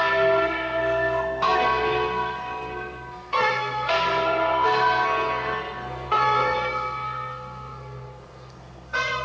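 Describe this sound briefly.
Five Ambrosian church bells, tuned E3, F#3, G#3, A3 and B3, struck one after another, about fifteen strikes in all.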